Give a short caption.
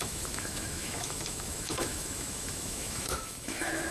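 Sharp clicks and light taps from hands working at a well pump pressure switch's wiring terminals: three louder clicks spread through, among fainter ticks.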